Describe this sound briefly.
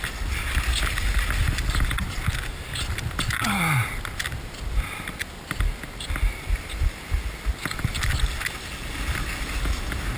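Skis sliding and scraping over packed snow at speed, with a low wind rumble on the GoPro and scattered sharp knocks as the skis hit bumps.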